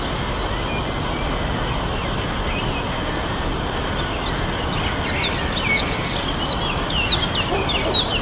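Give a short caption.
Outdoor town ambience.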